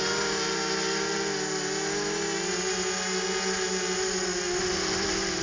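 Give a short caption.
A hexacopter's brushless motors and propellers whining in flight, picked up by the onboard camera, with the pitch rising and falling as the throttle changes, over a steady high tone.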